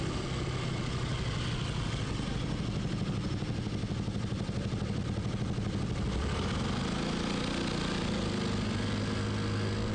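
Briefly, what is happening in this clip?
Yamaha scooter engine running while riding in traffic, mixed with loud wind rush on the microphone.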